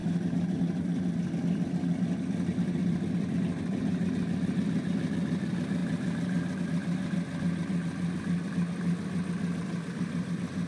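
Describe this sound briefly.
The 1968 Chevelle Malibu's V8, fed through hood-mounted intake stacks, idling steadily.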